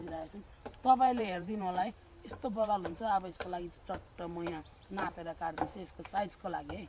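A person talking in bursts over a steady, high-pitched drone of insects in the surrounding forest.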